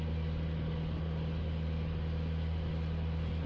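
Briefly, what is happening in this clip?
Outrigger fishing boat's inboard engine running at a steady speed, a constant low drone with no change in pitch.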